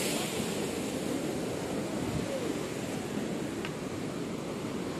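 Steady rush of a mountain waterfall stream pouring over rocks.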